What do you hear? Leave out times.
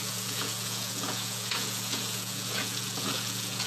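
Pork pieces sizzling as they fry in oil in a wok, with scattered pops and a spatula stirring them now and then. A steady low hum runs underneath.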